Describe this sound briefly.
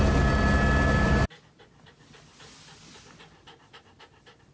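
Helicopter engine and rotor noise heard from inside the cockpit in flight.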